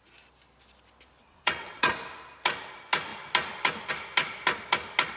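Steel hammer striking the brake caliper at a Tesla Model S rear wheel, about a dozen sharp, ringing metal blows that come faster, up to about three a second, beginning about one and a half seconds in. The part is stuck fast, and the caliper is suspected of being what holds it.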